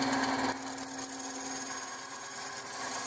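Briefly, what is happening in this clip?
Small benchtop bandsaw running with a steady hum while its blade cuts into a balsa wood block.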